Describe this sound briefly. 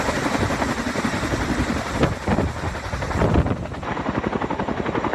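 Distant RAF Chinook tandem-rotor helicopter hovering under a slung load, its blades beating in a rapid, even chop.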